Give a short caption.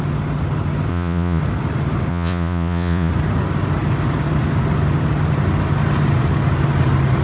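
Work truck's engine running steadily with road noise, heard from inside the cab.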